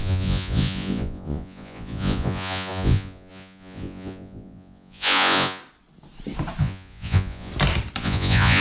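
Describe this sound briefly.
Clear packing tape pulled off a hand-held roll in several long, loud pulls and pressed onto a cardboard box, with hands rubbing over the cardboard and short knocks of the box between pulls.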